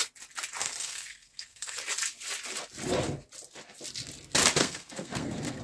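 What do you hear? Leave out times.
A sealed deck of playing cards being unwrapped.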